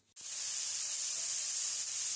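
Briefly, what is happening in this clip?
Chicken and green-onion yakitori skewers sizzling in a frying pan.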